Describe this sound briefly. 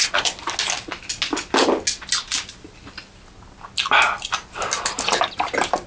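Close-miked mouth sounds of someone eating spicy chicken.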